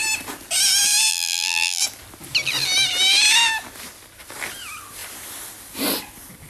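Otter giving high, wavering whining calls while being stroked: a long loud one about half a second in, then a second one that arches up and falls away, and a brief chirp. A short noisy puff comes near the end.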